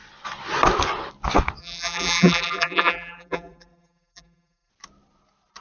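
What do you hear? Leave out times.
Handling noise.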